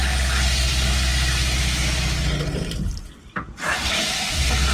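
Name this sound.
faucet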